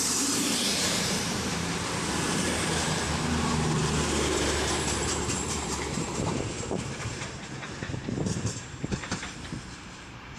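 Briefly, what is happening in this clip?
CrossCountry Class 220 Voyager diesel multiple unit passing through, its underfloor diesel engines running with a low steady tone and its wheels hissing on the rails.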